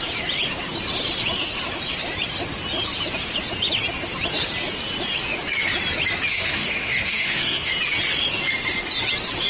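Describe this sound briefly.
Many small birds chirping at once, a dense, steady chorus of short high chirps overlapping one another.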